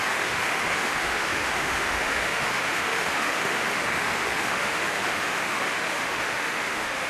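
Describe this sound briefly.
Steady, even hiss like rain or static.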